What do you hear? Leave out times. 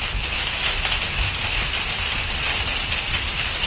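Steady rain falling, with scattered individual drops ticking close to the recorder and a steady low rumble underneath.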